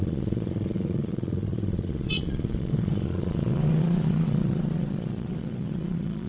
Bunyi no.4 mobil start dan ambient
Car, Engine